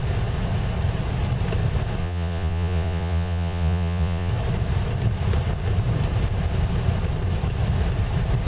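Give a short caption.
Steady driving noise heard from inside a car cabin: a low engine and road rumble from tyres running on a snow-covered road, with no change in pace.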